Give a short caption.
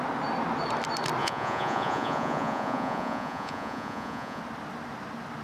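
Steady mechanical background hum.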